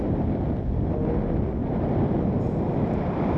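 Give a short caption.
Airflow from a paraglider in flight buffeting the camera's microphone: a loud, steady wind rush.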